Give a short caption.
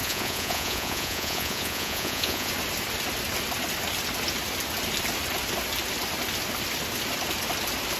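Steady rain falling: an even, unbroken hiss with many small drop ticks scattered through it.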